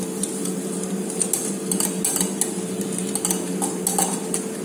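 A metal wire whisk beating a liquid egg mixture in a glass bowl, its wires clinking irregularly against the glass, starting about a second in.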